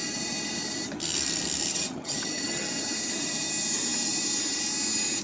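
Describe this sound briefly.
Small drive motors of a Legomo mini robot whirring as it is steered from a phone app, starting and stopping in several runs.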